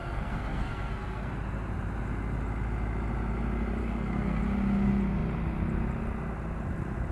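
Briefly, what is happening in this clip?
An ATR 72 turboprop airliner taxiing.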